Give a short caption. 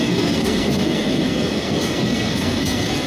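Container freight train passing at speed.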